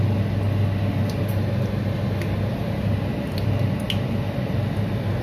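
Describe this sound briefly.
Pork skin pieces frying in oil in a pan, a soft sizzle with a few faint pops, over a steady low hum that is the loudest sound throughout.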